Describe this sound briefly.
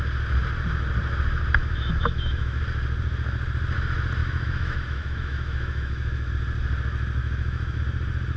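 Motorcycle engine running steadily at cruising speed, heard from on the bike itself.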